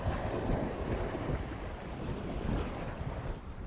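Surf washing in against the rocks, a steady rushing of breaking waves, with wind buffeting the microphone.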